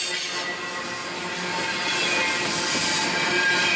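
Double-stack intermodal container train rolling past, the cars' steel wheels squealing with several steady high-pitched tones over the rumble of the train.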